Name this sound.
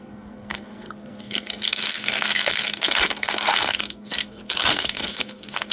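foil wrapper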